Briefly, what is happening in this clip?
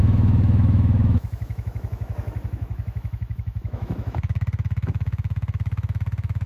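A few short sharp clicks.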